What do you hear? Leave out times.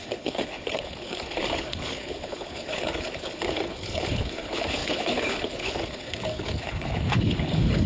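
Mountain bike ridden along a sandy dirt singletrack: tyre and bike noise over the rough ground.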